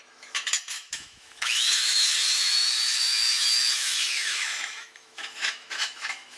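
Angle grinder with a wire wheel brushing the mill scale on the edge of a hot-rolled steel plate for about two seconds, a loud scrubbing with the motor's whine rising slightly, then the whine falling away as the wheel winds down after release. A few handling knocks come before and after.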